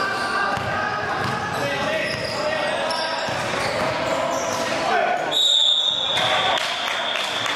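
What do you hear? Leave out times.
Basketball game in a large echoing gym: the ball bouncing on the court, sneakers squeaking, and players calling out to each other throughout.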